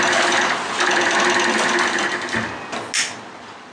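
A steady mechanical whirring hum that fades out, with one sharp click about three seconds in.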